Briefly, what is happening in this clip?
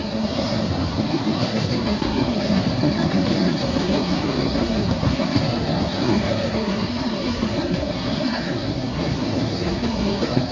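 Freight train of covered hopper cars rolling past close by: a steady rumble of steel wheels on rail with a continuous clickety-clack.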